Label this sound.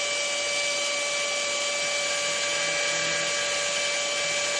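grinder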